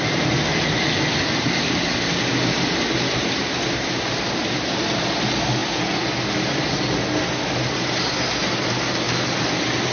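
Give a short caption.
Märklin H0 model trains running on metal track: a steady rolling noise of small wheels on the rails mixed with the hum of their electric motors.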